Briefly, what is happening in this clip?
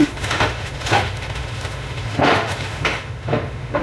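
Kitchen background sound: a steady low hum with a faint hiss, a few sharp clicks, and a couple of brief pitched squeaks.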